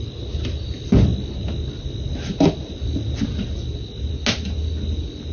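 A few sharp clicks and taps from a small tool prying at the tight-fitting plastic case of a Vaultek LifePod 2.0 safe. The loudest click comes about a second in.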